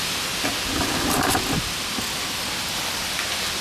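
A short burst of clinking and handling noise from hand tools about one and a half seconds in, over a steady background hiss.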